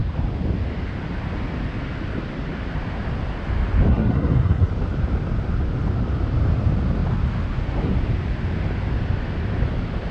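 Wind buffeting the microphone: a steady, rushing noise heaviest in the low end, swelling in a gust about three and a half seconds in.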